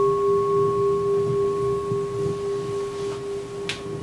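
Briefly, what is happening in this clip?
A Buddhist bowl bell ringing out after a strike: one steady tone with a fainter higher overtone, slowly fading.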